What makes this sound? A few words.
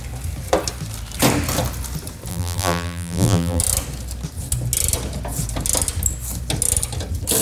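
cordless ratchet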